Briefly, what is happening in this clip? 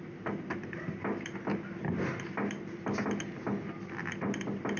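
Small plastic clicks and taps as the inlet filter screen is pushed and seated by hand into the washing machine's water inlet valve.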